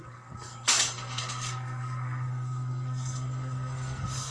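Hands rubbing and pressing an inflated tractor inner tube, with one sharp knock about a second in, over a steady low machine hum.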